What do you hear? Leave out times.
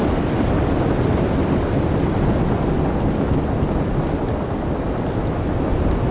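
Storm ambience: a steady, dense rush of rain, wind and surf.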